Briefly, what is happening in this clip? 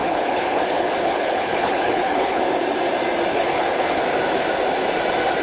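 Steady running noise of trains: a locomotive standing at the head of a freight train and a suburban electric multiple unit running past, with some wheel clatter.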